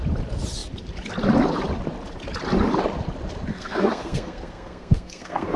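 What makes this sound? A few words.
paddle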